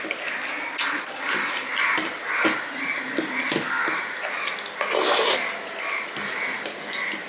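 Fingers mixing rice with dal on a steel plate: soft, repeated wet squelches and light scraping on the metal, with a sharp click about half a second in. About four and a half seconds in comes a short, loud rush of breath.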